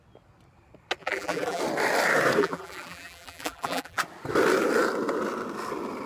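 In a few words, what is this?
skateboard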